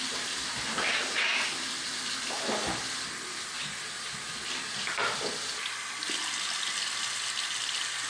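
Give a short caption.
Tap water running into a bathroom sink, with a few knocks of a shoe and objects against the sink.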